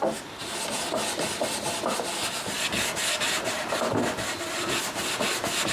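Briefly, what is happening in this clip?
Brown paste wax being rubbed by hand into the veneered wooden hood of an antique tall case clock.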